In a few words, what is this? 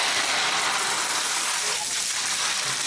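frying batter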